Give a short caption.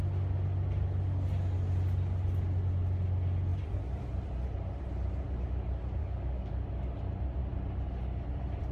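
Volvo B8RLE bus's Volvo D8K320 diesel engine and ZF EcoLife automatic gearbox heard from inside the cabin while driving: a steady low drone that shifts in strength and pitch a few times. Scattered light clicks and rattles sound over it.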